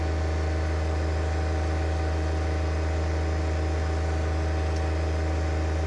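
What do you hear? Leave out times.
John Deere 1025R compact tractor's three-cylinder diesel engine running at a steady speed, a constant low drone with no revving.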